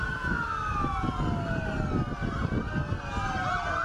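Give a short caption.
Several police sirens wailing at once, their pitches rising and falling out of step with one another, over a steady low rumble.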